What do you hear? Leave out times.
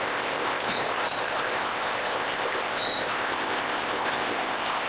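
Fast, swollen river current rushing steadily past the bank, with a few brief sharp ticks now and then.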